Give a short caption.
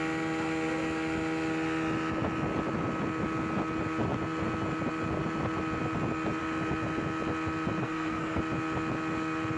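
Speedboat engine running steadily at speed, a constant multi-pitched hum, with water rushing and splashing along the hull.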